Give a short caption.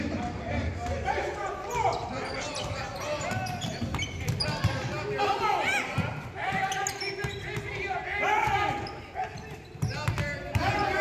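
A basketball dribbled and bouncing on a hardwood gym floor, a series of sharp thuds that ring in the large hall, mixed with voices of players and spectators.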